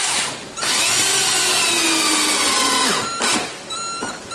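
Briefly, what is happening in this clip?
Cordless drill/driver driving the top mounting screw of a wall control button into pegboard.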